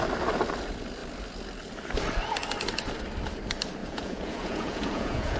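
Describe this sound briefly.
Mountain bike riding down a rough trail: a steady rumble and rattle of tyres and frame over rock and gravel.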